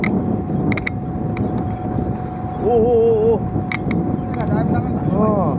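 Fishing boat's engine running steadily, with a thin steady tone and a few scattered sharp clicks, while a man lets out a drawn-out "ooh" about three seconds in.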